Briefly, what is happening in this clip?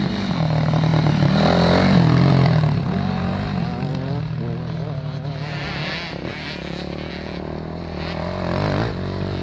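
Off-road dirt-bike engines revving up and down as the motorcycles race along the track, the pitch rising and falling with each throttle change.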